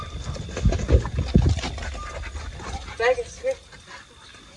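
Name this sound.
wind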